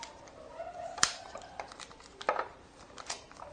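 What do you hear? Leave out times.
Handling noise from unpacking wired-neckband Bluetooth earphones from their box tray: scattered light clicks and crinkling rustles.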